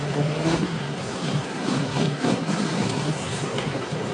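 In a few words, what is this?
truck engine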